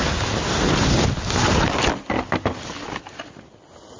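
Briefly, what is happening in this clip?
Loud rustling and buffeting of tent fabric against the camera's microphone in two long spells, with a few sharp knocks, as the tent with the camera inside is knocked over and tumbled.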